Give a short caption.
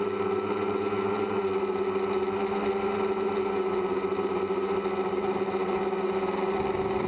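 A tricopter's electric motors and propellers buzzing steadily, heard from its onboard camera.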